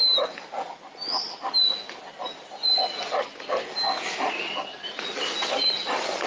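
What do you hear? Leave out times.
Small birds chirping.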